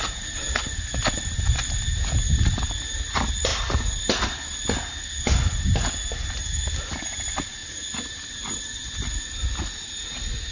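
Footsteps walking along a trail, irregular knocks about two a second, over a steady high drone of insects.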